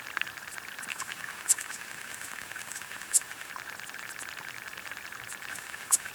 Elgar Rd S, Reading, UK - lagoa dos Mansos
hidrophone recording at Lagoa dos Mansos
June 2018